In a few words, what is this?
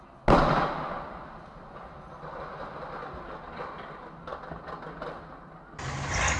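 tractor engine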